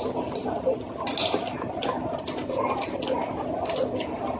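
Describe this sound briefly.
Chopsticks clicking and tapping irregularly against porcelain rice bowls and plates while two people eat, with a few brief hissy eating noises.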